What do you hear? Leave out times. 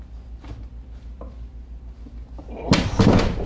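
Heavy cast-iron lathe apron being tipped over and set down on a wooden workbench: faint handling clicks.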